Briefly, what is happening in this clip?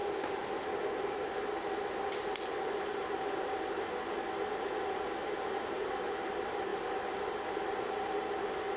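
TIG welding arc on thin sheet steel, a steady hiss with a hum, as filler rod is fed in to fill torn, thinned-out metal along a seam.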